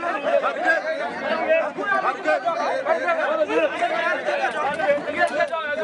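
Several men talking over one another: a lively, continuous chatter of voices.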